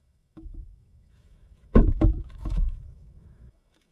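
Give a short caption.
Hatchet chopping wood.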